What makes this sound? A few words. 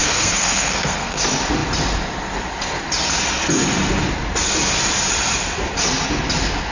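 shrink-wrapping machine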